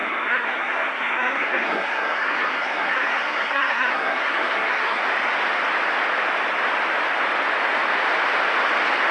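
Heavy water rushing over a low concrete dam spillway and churning in the river below, the flow raised by recent heavy rain. It is a steady, even rush that grows slightly louder as the camera moves closer.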